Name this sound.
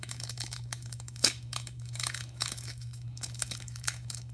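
card wrapper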